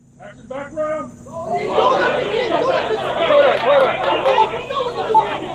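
A crowd of people talking over one another: a few voices at first, thickening into a dense hubbub of many voices from about one and a half seconds in.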